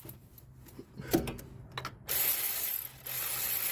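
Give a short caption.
Ratchet wrench on an extension backing out the bottom 12 mm bolt of a Honda V6 oil filter adapter housing.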